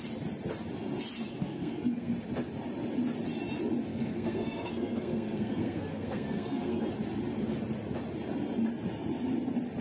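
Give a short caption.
Indian Railways express passenger coaches passing at speed close by: a loud, steady rumble and rattle of wheels on rail.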